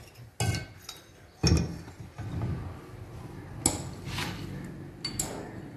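Glass clinking a few times as a glass pipette knocks against a glass bottle of reaction mixture while a sample is drawn up, with faint handling noise between the clinks.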